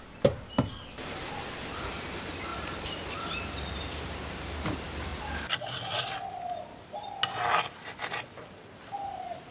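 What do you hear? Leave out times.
Birds chirping in rural surroundings.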